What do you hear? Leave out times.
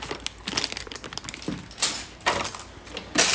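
Small crystals and tumbled stones clicking and knocking against each other as they are handled.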